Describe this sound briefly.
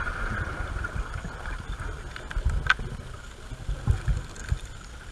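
Muffled underwater sound of scuba diving: a diver's regulator breathing, with several bursts of exhaled bubbles and scattered small knocks of gear.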